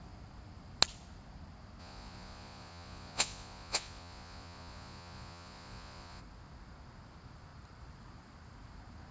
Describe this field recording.
Crackles from a very small fire that I found abandoned and revived for a little bit. Also traffic sound from a nearby bridge and a passing airliner.